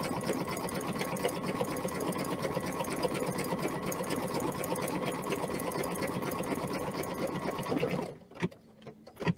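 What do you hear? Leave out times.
Computerized embroidery machine stitching out a design, a steady run of rapid needle strokes with a constant hum.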